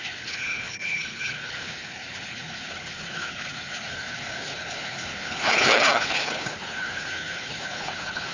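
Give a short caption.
Small electric motor of a battery-powered toy train whirring steadily, its pitch wavering slightly.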